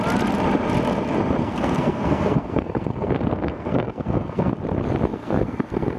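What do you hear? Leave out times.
Kick-scooter wheels rolling fast over asphalt and paving stones, a continuous rough rumble, with road traffic mixed in.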